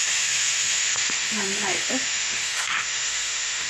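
Chicken pieces and just-added cooked, wet green peas sizzling in olive oil in a frying pan while being stirred, the sizzle slowly dying down. A short hum of a voice sounds about halfway through, and a utensil knocks against the pan just under three seconds in.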